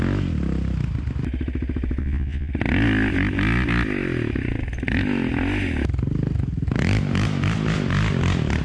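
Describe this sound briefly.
2019 Yamaha Raptor 700's single-cylinder four-stroke engine running through an Alba Racing full exhaust system with ECU tune, its revs rising and falling repeatedly.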